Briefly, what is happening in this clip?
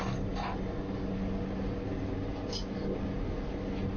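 Steady low room hum, broken by a few short sharp clicks.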